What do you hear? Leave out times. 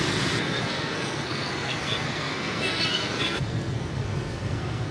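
Jammed city traffic: many scooter and bus engines running together in a steady, dense rumble.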